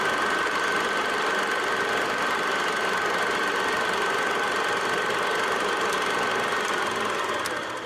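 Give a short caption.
Film projector running steadily, with a steady whine over its mechanism noise.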